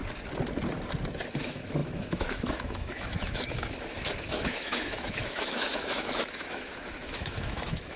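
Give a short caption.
Mountain bike riding over a dry dirt trail: tyres rolling over loose dirt, leaves and twigs, with frequent clicks, rattles and knocks from the bike over bumps and a low rumble.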